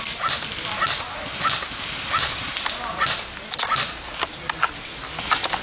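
Airsoft gunfire: a string of sharp single cracks at irregular intervals, roughly one every half second to a second, the loudest at the very start.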